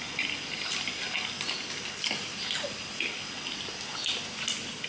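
A man chewing a mouthful of loaded fries and chicken: soft, short mouth clicks and smacks, about two a second.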